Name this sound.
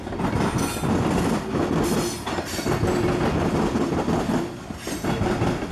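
freight train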